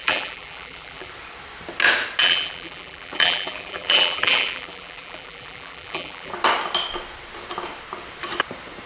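Loose wooden slats being set down on a wooden frame and knocking against one another: a series of sharp wooden clacks, several coming in quick pairs, with quiet gaps between.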